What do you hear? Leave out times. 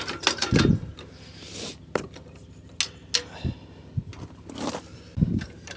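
Scattered clinks, taps and clatter of tools and metal tractor parts being handled.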